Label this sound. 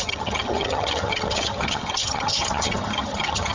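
screwdriving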